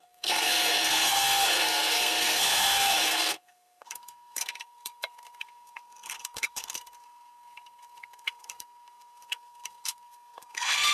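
A power saw runs for about three seconds, then stops; light clicks and taps of wood and a pencil being handled follow, and near the end a band saw starts up and runs steadily as a board is fed to the blade.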